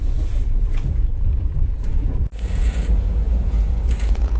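Passenger train running, its steady low rumble heard from inside an open-plan sleeper carriage. The sound drops out for an instant about halfway through.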